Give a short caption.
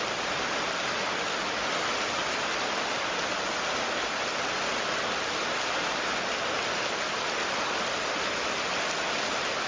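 Heavy rain pouring onto a waterlogged street: a steady, even hiss of downpour.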